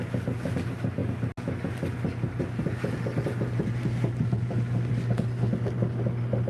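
Hamilton Beach microwave oven running while heating food: a steady low hum with a fast, uneven buzzing rattle over it. The sound cuts out for an instant about one and a half seconds in.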